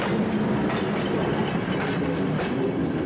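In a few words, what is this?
train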